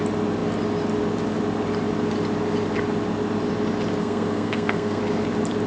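Steady low hum made of several held tones, with a few faint soft clicks from chewing a piece of peanut butter fudge.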